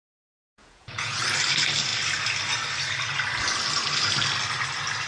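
Water from a tap running and splashing onto a young chimpanzee in a stainless steel sink. It starts suddenly about half a second in after silence and then runs steadily.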